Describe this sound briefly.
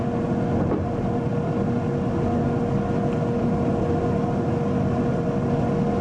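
Electric train running at steady speed, heard from inside its leading cab: a constant hum from the traction equipment over the rumble of wheels on rail, with a few faint clicks.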